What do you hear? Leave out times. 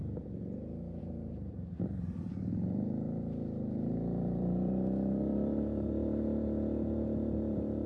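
Motorcycle engine under way, its pitch climbing with the throttle and dropping at each gear change or roll-off, several times over, with brief dips at the shifts.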